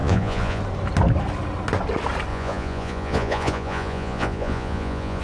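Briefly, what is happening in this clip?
Water balloons bursting one after another under a slowly rolling car tyre: about six sharp pops with splashes of water on wet asphalt, over a low steady hum of the car's engine.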